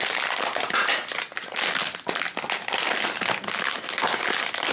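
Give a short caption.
Holographic foil blind bag crinkling and crumpling in the hands as it is opened, a dense run of irregular crackles.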